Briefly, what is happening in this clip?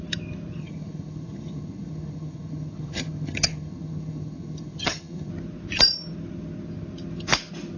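High-polish chrome Zippo lighter lid being flipped open and snapped shut over and over, giving sharp metallic clicks.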